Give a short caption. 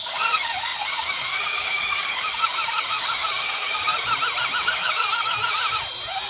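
Small electric motor and gears of an RC scale crawler whining under strain, the pitch wobbling up and down as the winch struggles to pull the truck out of the mud.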